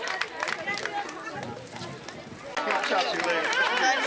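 A crowd of adults and children talking over one another, with a few scattered claps at the start. The chatter grows louder about three seconds in.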